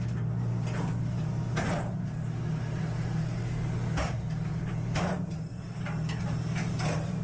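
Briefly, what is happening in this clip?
Steady low drone of the crab boat's engine and deck machinery, with repeated clattering knocks as crabs and the crab pot hit the metal sorting table and chutes.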